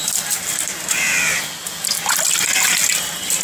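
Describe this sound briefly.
Water sloshing and dripping in a steel bowl as hands rub and wash a whole raw hilsa fish.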